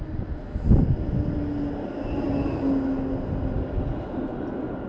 Sound effects > Vehicles
A Tram passes by
Passing, Tram, Tram-stop